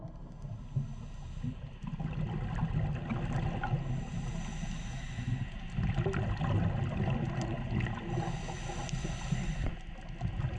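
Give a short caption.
Scuba divers' exhaled bubbles gurgling underwater over a steady low rumble.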